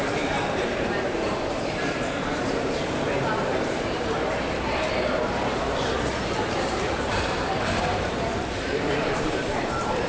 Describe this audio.
Soundscapes > Indoors
I recorded this sound while being at the Zurich Airport hall. I was in line at the gate and I was waiting for boarding. There are a lot of hidden sounds in the people chatting around me. Recorded with Tascam Portacapture X6